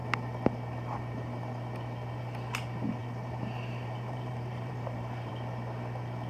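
Steady low hum of aquarium equipment, with a few sharp clicks about half a second in and another near two and a half seconds in.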